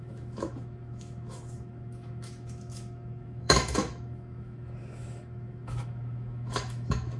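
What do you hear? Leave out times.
Cookie dough being scooped from a bowl and rolled into balls by hand: scattered clinks and knocks of a metal cookie scoop against the bowl and of dough balls set down on the counter.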